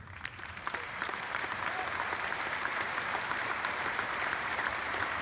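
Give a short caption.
Large arena audience applauding, many hands clapping at once.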